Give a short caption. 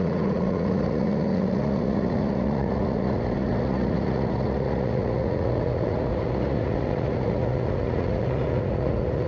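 MAN LE280B truck's diesel engine running under way.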